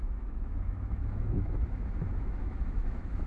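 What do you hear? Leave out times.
A vehicle on the move: a low, steady rumble of road and engine noise.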